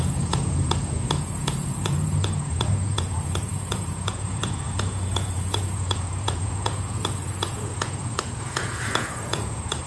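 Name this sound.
golf ball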